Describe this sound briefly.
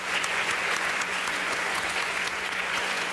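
A large audience applauding steadily. The clapping starts abruptly and holds on evenly.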